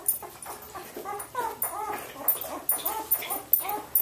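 Eleven-day-old Samoyed puppies whimpering and squeaking: a run of short, high cries that rise and fall, about three or four a second.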